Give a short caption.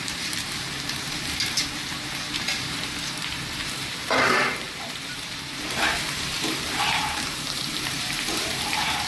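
Flattened rice (chira) and vegetables sizzling in a frying pan as they are stirred and tossed with a spatula, the spatula scraping and knocking against the pan at irregular intervals.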